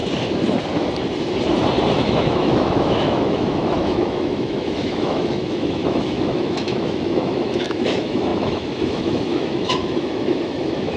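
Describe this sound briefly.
Loaded container flatcars of a freight train rolling steadily past, their wheels clicking over rail joints and points. The wheels give brief higher screeches a few times.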